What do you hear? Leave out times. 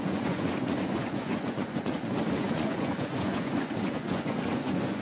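Voladores (Asturian gunpowder rockets) fired en masse: a dense, unbroken crackle of launches and bangs at an even level.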